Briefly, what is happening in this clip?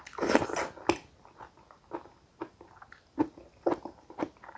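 A person chewing a mouthful of potato-tomato gratin with bell pepper close to the microphone: irregular wet chewing and small crunches, with a few louder crunching bites.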